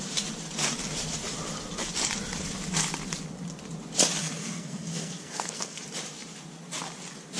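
Footsteps crunching over loose debris, an uneven series of crackling steps.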